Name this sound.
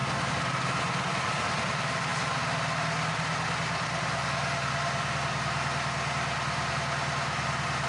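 motorcycle engine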